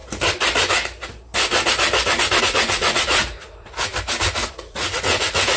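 A rough abrasive scrubbing pad rubbed rapidly back and forth over an old metal cabinet hinge, scouring off rust. It goes in runs of quick strokes, about six a second, with brief pauses.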